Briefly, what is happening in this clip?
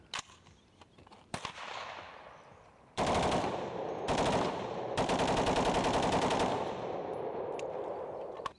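AR-15 rifle bump-fired with a SlideFire stock in fast bursts that sound like automatic fire.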